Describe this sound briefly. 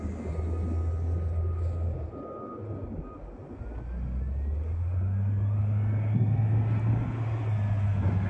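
Cat 950H wheel loader's diesel engine working hard, revving up and easing off several times as the machine pushes and lifts snow.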